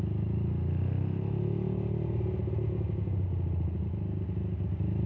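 Suzuki Satria FU motorcycle with a 200cc engine, running at low revs while creeping through slow traffic, its note rising and falling slightly with the throttle.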